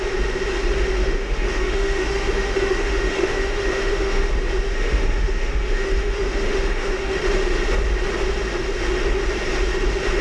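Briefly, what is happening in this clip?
Steady, loud rushing wind noise with a heavy low rumble on the microphone and a constant hum underneath, unchanging throughout.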